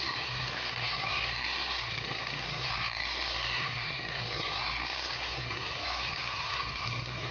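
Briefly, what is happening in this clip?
Electric fillet knife running as it cuts into a fish.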